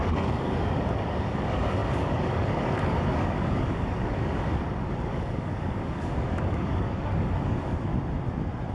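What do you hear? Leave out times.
Electric street tram passing close by on street track.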